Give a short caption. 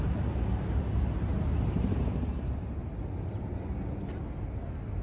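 City street traffic.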